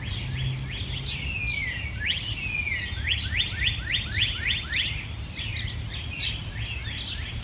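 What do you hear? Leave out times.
Many songbirds chirping and calling together in a dawn chorus.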